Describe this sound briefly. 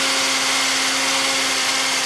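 Cordless hammer drill on its concrete setting, drilling into a concrete block.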